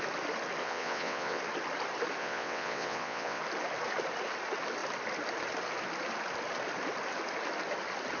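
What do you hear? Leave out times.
A small creek running over rocks through a shallow riffle: a steady rushing of water.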